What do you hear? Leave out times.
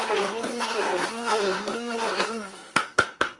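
Handheld stick blender running in a plastic bowl, chopping peppers, onion, celery and garlic. Its motor pitch rises and falls in a regular pulse as the blade bites into the vegetables.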